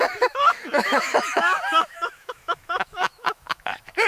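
People laughing hard and without a break, with a run of quick, panting bursts of laughter near the middle.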